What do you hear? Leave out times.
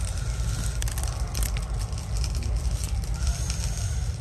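Crispy grilled water snake being torn apart by gloved hands: small crackles and tearing sounds of charred skin and meat, over a steady low rumble.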